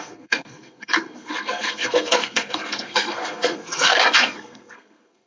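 Scissors cutting gold paper, with the paper crinkling and rustling in the hands; the loudest crinkling comes a little after four seconds, and it stops about five seconds in.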